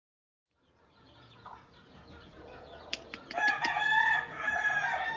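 A rooster crowing: one long crow beginning a little past halfway and still going at the end, preceded by a few sharp clicks.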